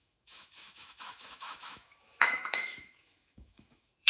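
Aerosol can of Gunk Liquid Fire ether starting fluid hissing in short spray blasts into the intake of a two-stroke mower engine. About halfway through comes a ringing metallic clink, like the can set down on concrete, and near the end two sharp knocks.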